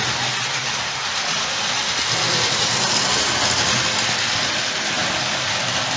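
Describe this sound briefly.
Hornby OO gauge GWR tank locomotive running round a small oval of sectional track with its four-wheel coaches: a steady whirr of the motor and wheels on the rails.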